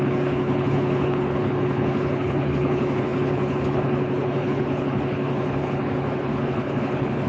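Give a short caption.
Interior sound of a 2010 MCI D4500CL coach with a Cummins ISM diesel cruising steadily at freeway speed: an even engine hum mixed with tyre and road noise.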